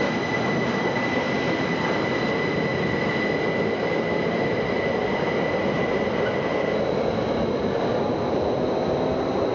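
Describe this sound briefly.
Metre-gauge Rhaetian Railway train running on its rails, heard from on board.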